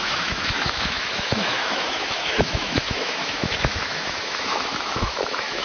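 Small waterfall pouring into a rock pool, a steady rush, with irregular close splashing and sloshing as a person wades and swims through the water.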